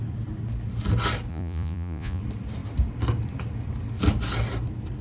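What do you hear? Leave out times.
Cleaver cutting raw chicken thigh on a plastic cutting board.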